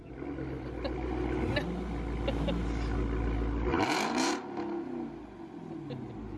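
Muscle-car engine running with a loud, deep rumble. About three and a half seconds in there is a short burst of noise, and the engine pitch dips and falls back.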